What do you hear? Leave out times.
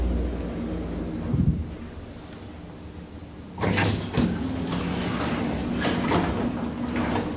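KONE elevator's sliding car and landing doors opening.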